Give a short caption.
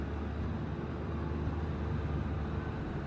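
Kubota M6040SU tractor's four-cylinder diesel engine running steadily under load while it drives a rotary tiller through flooded paddy mud.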